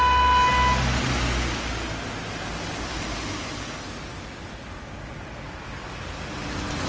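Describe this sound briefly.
Road traffic noise.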